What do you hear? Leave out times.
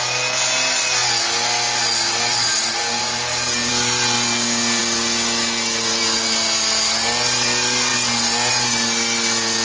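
Corded angle grinder with a wire cup brush scouring rust and old paint off a metal caboose roof, its motor whine dipping and recovering as the brush is pressed into the surface.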